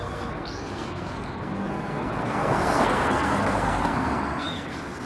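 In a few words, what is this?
ambient noise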